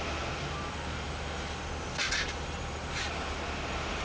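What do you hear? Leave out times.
Irregular clinks and knocks of bowls and metal chopsticks being handled and set down as noodles are served, over a steady low background hum.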